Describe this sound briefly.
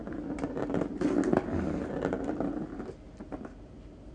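Plastic ball rolling round the circular plastic track of a Turbo ball cat scratcher: a steady rolling rumble with frequent clicks and rattles as it is flicked around.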